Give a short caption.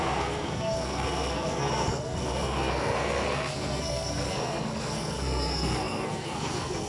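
Radio-controlled model helicopter flying overhead, a steady high whine from its engine and rotors that wavers up and down in pitch as it manoeuvres.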